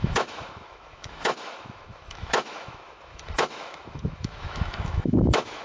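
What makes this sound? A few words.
pistol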